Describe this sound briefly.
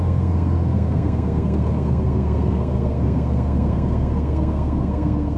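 Piper PA-28 light aircraft's piston engine running at low power, a steady drone with a strong low hum, heard from inside the cabin as the aircraft rolls along the ground after landing.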